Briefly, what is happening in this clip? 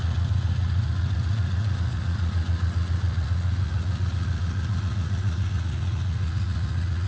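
Kansas City Southern diesel locomotive's multi-chime air horn sounding the grade-crossing signal: long, long, short, long. Underneath runs the steady rumble of the diesel engines as the train rolls past.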